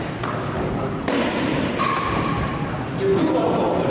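A kick striking a handheld kicking paddle, one sharp smack about a second in, over background chatter.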